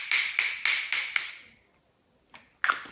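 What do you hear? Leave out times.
Pump-spray bottle of Chanel Hydra Beauty Essence Mist spritzed onto the face as a makeup setting spray.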